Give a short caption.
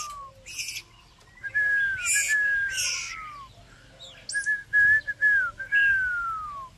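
Hand-fed fledgling songbirds begging with harsh, high chirps.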